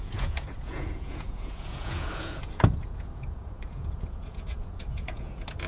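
Hands fumbling up under a car's rear bumper: rubbing and rustling, one sharp knock about two and a half seconds in, then small scattered clicks as a finger works the release tab of a plastic electrical connector on the exhaust-valve motor.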